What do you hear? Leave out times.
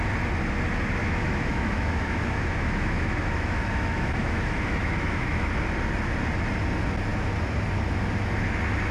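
Steady drone of a Breezer B600 light aircraft's piston engine and propeller in flight, heard in the cockpit, with a faint steady high tone over it.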